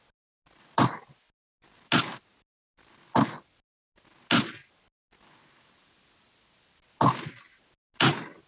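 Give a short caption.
Computer mouse clicking.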